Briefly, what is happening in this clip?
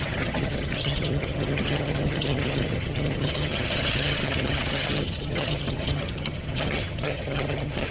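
Mountain bike rolling fast down a leaf-covered dirt singletrack.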